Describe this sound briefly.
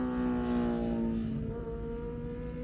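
Racing superbike engine out on track.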